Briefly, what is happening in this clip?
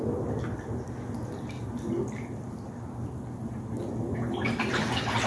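Water bubbling in a small pond from an aerator, over a steady low hum.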